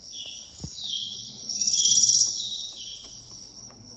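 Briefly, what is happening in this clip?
Insects chirring in one steady high-pitched note, with short bird chirps scattered throughout and a few faint clicks.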